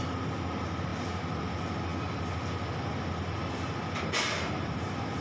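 Steady loud mechanical rumbling noise, with a couple of short sharp clicks near the start and a louder one about four seconds in.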